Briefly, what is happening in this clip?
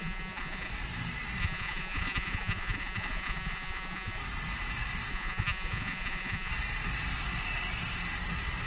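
Handheld hair dryer running steadily: a constant rush of air with a thin high whine.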